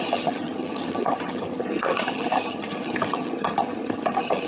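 Metal utensil clicking and scraping against a plastic container while stirring a wet marinade, with two sharper knocks about one and two seconds in and lighter ticks after.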